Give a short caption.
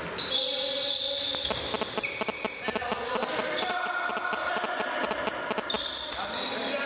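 Basketball game sounds in a gym hall: players' voices and shouts over the ball bouncing on the court floor.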